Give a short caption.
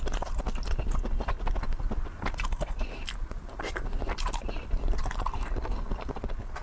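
Close-miked chewing and biting: a rapid, steady run of sharp wet clicks and smacks from a mouth working on food.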